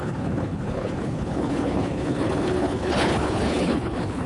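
Wind buffeting the camcorder microphone over a steady rushing noise from the flooded river. A faint low hum joins partway through, and a stronger gust hits about three seconds in.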